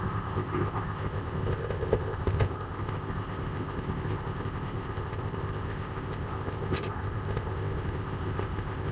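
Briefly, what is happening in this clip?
Boat's outboard motor idling steadily with a low hum.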